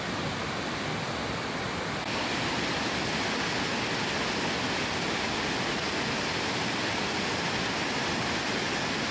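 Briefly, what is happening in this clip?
Water rushing steadily over the low rocky cascades of a forest waterfall.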